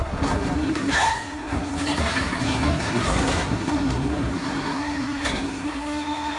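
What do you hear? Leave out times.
Pak-Mor rear-loader garbage truck's engine and hydraulics running with a steady hum, with knocks and bangs as plastic recycling carts are emptied into the hopper.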